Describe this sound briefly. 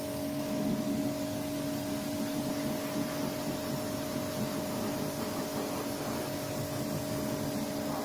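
Irregular rubbing strokes of a car's inner wheel arch being scrubbed by hand.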